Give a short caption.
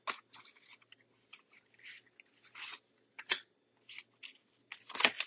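A deck of paper tarot cards being shuffled by hand.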